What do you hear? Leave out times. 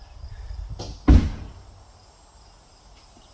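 Steady high buzz of insects.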